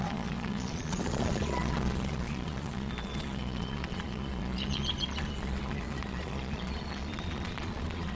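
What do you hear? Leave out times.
Outdoor backyard ambience: scattered short, thin bird chirps.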